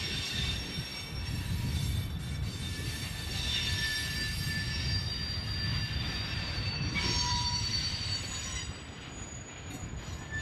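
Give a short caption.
A freight train of covered hopper cars rolls slowly past.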